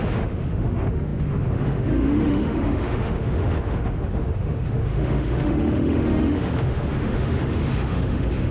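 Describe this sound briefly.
Enduro motorcycle engine running hard as it is ridden, its revs rising and falling in repeated surges over a steady low rumble.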